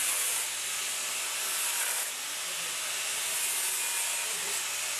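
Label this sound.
angle grinder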